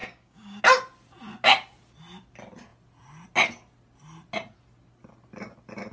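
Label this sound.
dog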